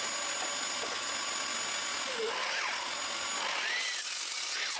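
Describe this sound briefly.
Sliding miter saw starting up and cutting through an oak board.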